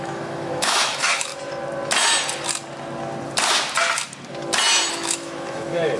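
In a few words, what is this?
rifle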